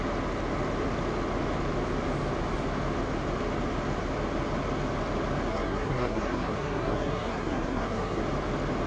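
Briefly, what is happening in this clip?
Two electric bathroom fan heaters running together, a steady whirring rush with a low motor hum, mixed with the even hiss of falling rain.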